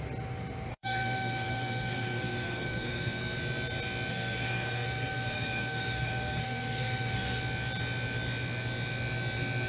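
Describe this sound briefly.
Electric motor of a vehicle lift's hydraulic pump running steadily, a constant hum with a high whine over it, as the car is raised.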